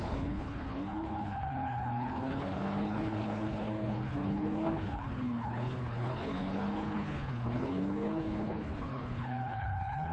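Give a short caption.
Drift car's engine idling with a steady low rumble.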